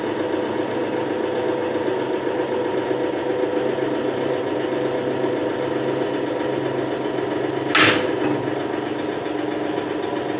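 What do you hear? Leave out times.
Hydraulic press humming steadily as it loads a steel scissor jack.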